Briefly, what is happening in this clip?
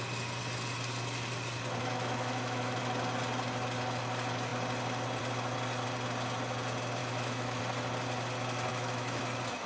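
A few light metallic clicks and knocks from handling the lathe's carriage apron.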